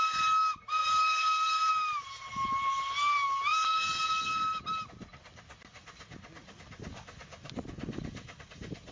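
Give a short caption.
A 1945 Franco-Belge 040 narrow-gauge steam locomotive sounds its whistle in several blasts.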